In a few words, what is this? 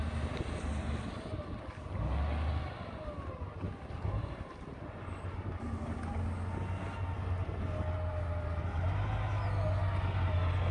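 motor grader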